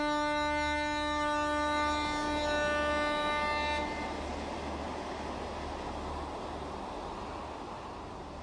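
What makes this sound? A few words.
bagpipes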